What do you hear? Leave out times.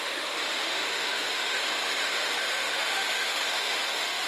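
Diesel engines of KiHa 40 and KiHa 47 railcars running as the train pulls slowly past.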